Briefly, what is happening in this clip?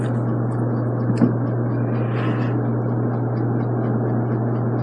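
Three-colour unicorn slime being squished, stretched and folded by hand.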